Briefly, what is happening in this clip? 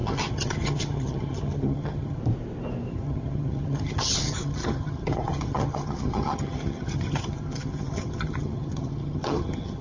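Hands handling small objects on a tabletop: scattered light clicks, taps and short rustles over a steady low hum.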